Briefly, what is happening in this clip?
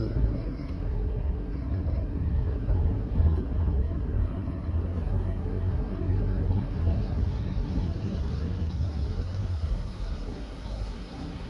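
Steady low rumble of a car's engine and road noise heard from inside the cabin while it moves slowly in congested traffic.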